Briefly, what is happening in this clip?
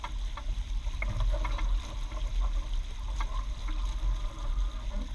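Water rushing and slapping along the hull of a Hobie 16 catamaran under sail, over a steady low rumble.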